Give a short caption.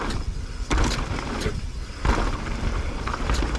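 Mountain bike descending a dirt trail at speed: tyres rolling over the dirt with a steady low rumble, and the bike knocking and rattling over bumps.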